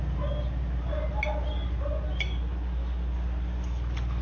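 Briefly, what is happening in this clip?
Metal spoon and fork clinking and scraping against a ceramic plate, a few separate clinks, over a steady low hum.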